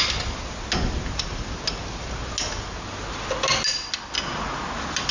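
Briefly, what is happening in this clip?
Irregular light metal clicks and clinks as steel harvester chain bars and their parts are handled and fitted together on a workbench, over a low steady hum.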